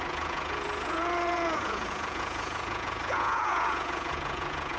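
Tractor engine running steadily with a low knocking beat. A short rising-then-falling squeal comes about a second in, and a brief louder rasp comes about three and a half seconds in.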